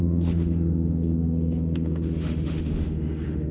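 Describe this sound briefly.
Boat outboard motor running steadily at low speed, a deep even hum.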